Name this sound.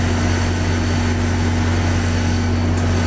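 diesel locomotive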